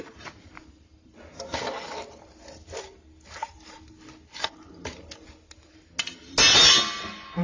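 Metal clinks and scrapes of a steel rod against a tin can and the stove's metal fittings, as the can of tyre-balancing weights melting in the wood-stove fire is poked and stirred. Short scattered knocks, then two louder grating scrapes near the end.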